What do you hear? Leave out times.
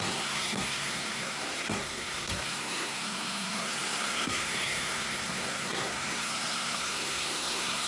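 Turntable stretch-wrap machine running.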